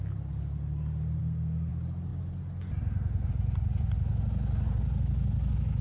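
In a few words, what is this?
vehicle engine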